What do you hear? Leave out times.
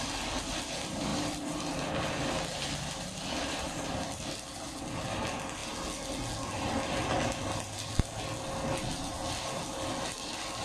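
Stick (SMAW) welding arc crackling and sizzling steadily while a bead is run on flat plate with a zigzag weave.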